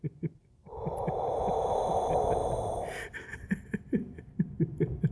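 Experimental sound-design soundtrack: quick, uneven ticking pulses, about four or five a second, fade out at the start, give way to a rushing noise with faint high steady tones for about two seconds, and then start again.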